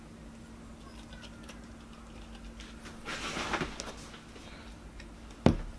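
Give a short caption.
Hands working grease onto the parts of a heavy cast-iron engineer's vice.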